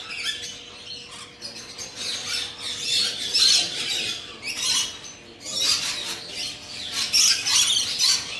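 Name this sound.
birds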